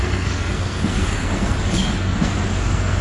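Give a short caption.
A KTX-Sancheon high-speed train passes close by, pulling into a station, with a continuous rumble of carriages and wheels on the rails over a steady low hum.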